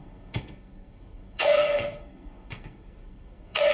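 Light clicks from laptop keys, and twice a short, loud hit with a ringing tone in it, about two seconds apart.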